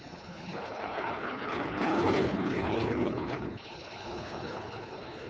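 Military jet flying over, its engine noise swelling to a peak about two and a half seconds in and then fading; the sound cuts off abruptly near the end.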